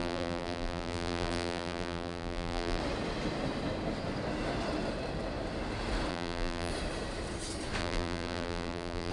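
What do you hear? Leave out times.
Freight train rolling past: a loud, steady rumble of steel wheels on rail, with knocks over rail joints and some high wheel squeal.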